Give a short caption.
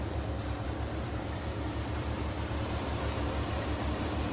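Tractor-driven Harnam multi-crop thresher (4-fan model) running steadily while threshing urad: a constant low engine hum from the tractor driving it, mixed with the rushing of the threshing drum and fans blowing straw and chaff out of the chute.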